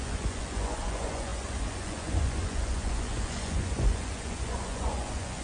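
Steady, even hiss-like noise, much like rain or static, with faint voices under it now and then.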